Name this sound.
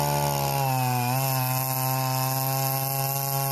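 chainsaw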